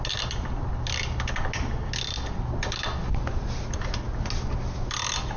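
A 3/8-inch-drive socket ratchet clicking in short bursts, roughly one a second, on each back-swing as it threads an oil filter nipple into the engine.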